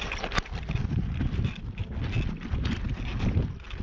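Wind buffeting an action camera's microphone, with a mountain bike's tyres crunching and clattering over loose stones and gravel on a steep climb. There are many small crackles and a sharp click about half a second in.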